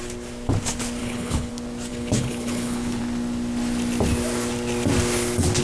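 Steady electrical mains hum from workshop equipment, several pitches stacked together, with about six light knocks and thumps scattered through it from footsteps and handling.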